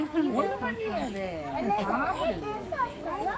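Overlapping voices of children and adults, with short animal calls mixed in.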